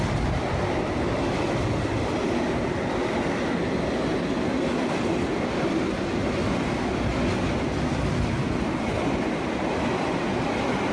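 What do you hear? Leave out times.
Freight train of loaded double-deck car-carrier wagons passing close by at speed: a loud, steady rumble of steel wheels on the rails with a running clickety-clack of the wheels over the rail joints.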